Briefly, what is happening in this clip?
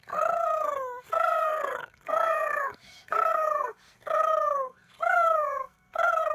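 A girl imitating a pigeon's coo with her voice.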